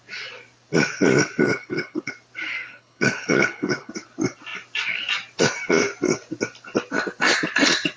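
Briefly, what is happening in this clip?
A man laughing hard: a long string of short, breathy bursts with brief pauses between them.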